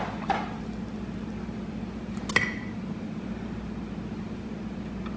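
Granulated sugar poured into a glass measuring cup of hot water, then a metal spoon stirring it, with one sharp clink about two seconds in and a few light taps near the end. A steady low hum runs underneath.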